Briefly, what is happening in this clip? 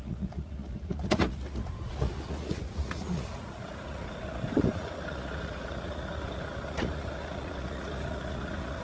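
Road vehicle engine idling, a steady low rumble.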